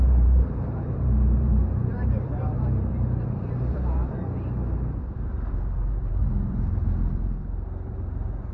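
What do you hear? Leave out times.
Wind buffeting the microphone over the steady running of a sportfishing boat's engine at sea, with waves washing against the hull.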